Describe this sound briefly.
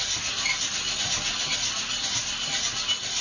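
Coffee beans tumbling and rattling inside a hand-cranked drum roaster as it is turned steadily.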